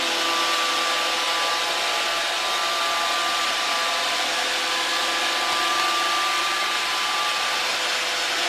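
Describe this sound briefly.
iRobot Roomba 580 robot vacuum running across a hard parquet floor: a steady whir of its vacuum motor and brushes, with several high whining tones held over a hiss.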